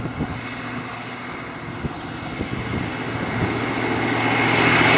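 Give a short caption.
InterCity 125 HST, led by a Class 43 diesel power car, approaching and passing at speed. The engine note and the wheel and rail rush build steadily.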